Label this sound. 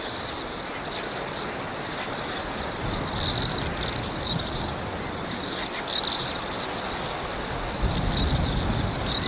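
sea waves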